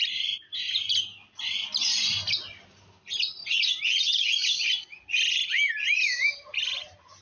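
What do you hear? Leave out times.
Asian pied starling singing a long, varied run of short whistles, chatters and harsh notes.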